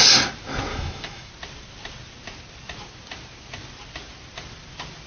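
A short breath, then faint, even ticking, about two to three ticks a second.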